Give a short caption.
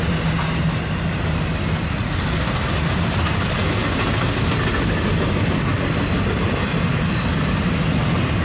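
Freight cars of a long Florida East Coast Railway train passing close by, steel wheels running on the rails with a steady rumble.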